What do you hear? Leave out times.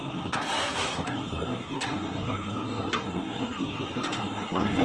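Engine of a concrete mixer and bucket hoist running steadily, with several short bursts of grating, hissing noise as wet concrete is tipped out of the hoist bucket.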